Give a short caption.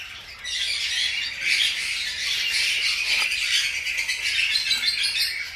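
Newborn hamster pups squeaking: a dense, continuous stream of high-pitched squeaks with no pause.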